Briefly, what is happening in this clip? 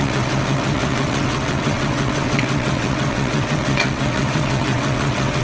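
Honyeu HY-A570 five-axis brush machine, with three drills and two tuft-filling heads, running as it drills brush blocks and fills them with bristle tufts: a steady mechanical hum with dense clattering noise.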